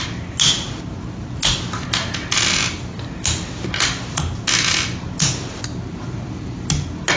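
Small plastic LEGO pieces clicking and clattering as they are handled, pushed together and set down on a wooden floor: a dozen or so sharp, irregular clicks with a short rattle now and then.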